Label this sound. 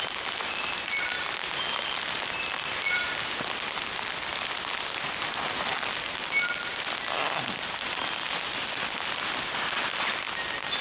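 rain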